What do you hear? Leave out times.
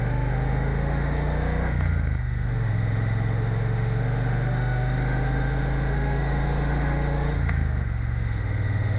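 Triumph Bonneville T120's parallel-twin engine, heard from the bike while riding.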